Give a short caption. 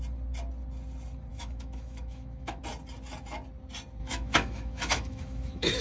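Tack-welded steel exhaust Y-pipe rubbing and clicking against the cut ends of the exhaust pipes as it is slid into place by hand for a test fit.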